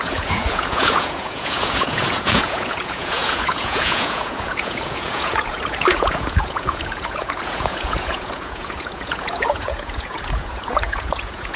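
River water flowing steadily and softly, with a sharp knock about two and a half seconds in and a few small clicks.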